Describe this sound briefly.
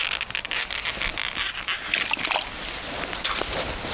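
Close handling noise: rustling of a thick winter mitten and jacket.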